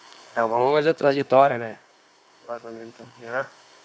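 A man speaking briefly into a microphone, in two short phrases, over a steady electrical mains hum from the sound system that carries on through the pauses.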